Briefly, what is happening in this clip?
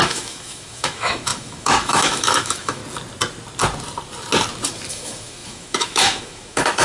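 Mini Phillips screwdriver clicking and scraping against the screws and plastic bottom cover of a laptop: a long run of light, sharp clicks and taps.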